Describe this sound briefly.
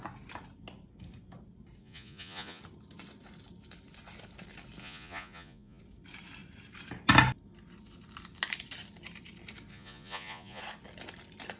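Crinkly foil wrappers being peeled and torn off chocolate umbrella candies, in repeated bursts of rustling with short pauses between.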